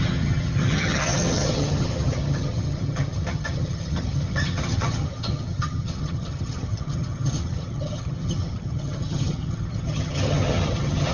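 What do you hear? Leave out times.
Freight train tank cars rolling past: a steady rumble of steel wheels on the rails with irregular clicks and clanks.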